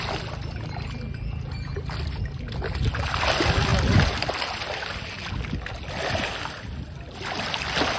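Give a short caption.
A dense swarm of orange-tailed carp in a feeding frenzy, thrashing and splashing at the water's surface as food lands among them.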